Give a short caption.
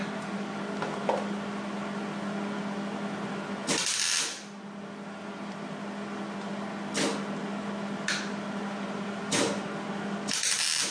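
MIG welder tack-welding a butt-jointed sheet-metal car body panel.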